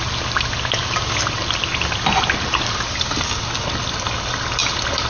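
Oil crackling and spitting around smashed green plantain slices in their second fry, scattered small pops over a low steady hum.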